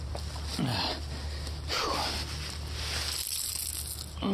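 A man's wordless excited exclamations and heavy breaths, falling in pitch, about a second in and again near the end, with rustling of clothing and brush in between.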